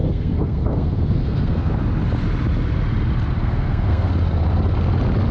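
Motorcycle under way at town speed: a steady low engine rumble under heavy wind noise on the microphone. A deeper steady hum comes up about three and a half seconds in.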